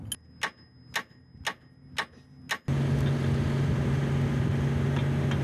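Sharp ringing metal-on-metal strikes, about two a second and six in all, on a steel bar set against an excavator track roller's mounting. About two and a half seconds in they stop and a steady engine drone starts abruptly.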